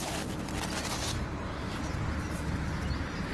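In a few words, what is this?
footsteps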